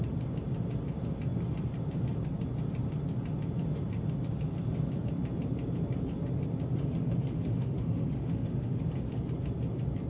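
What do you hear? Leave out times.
ST44 'Gagarin' diesel locomotive's two-stroke V12 engine running steadily, heard from inside the cab as an even, low drone that does not change.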